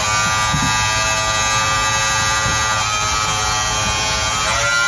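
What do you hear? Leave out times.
Air bleeding off through a valve on a tractor's rear tire, releasing the pressure built up as liquid ballast is pumped in.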